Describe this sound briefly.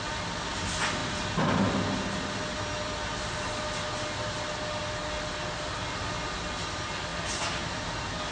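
Steady running noise of biscuit production-line machinery, with a constant whine. A few brief clunks come through.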